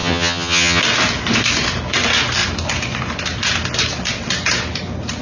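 Clear plastic piping bag crinkling in the hands as a piping tip is worked down into it: a rapid, irregular run of small crackles.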